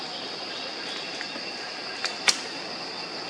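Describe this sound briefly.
Steady high-pitched drone of insects in the surrounding vegetation, with a few sharp clicks and knocks.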